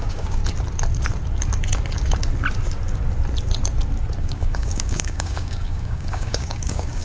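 Close-up eating of soft mousse cake: many short, sharp mouth and chewing clicks, with a metal spoon scraping and tapping the cake board, over a steady low hum.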